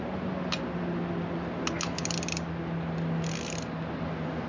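Ratchet clicking in short runs while a new spark plug is tightened through a socket on an extension, just far enough to crush its sealing washer. The fastest run of clicks comes about two seconds in.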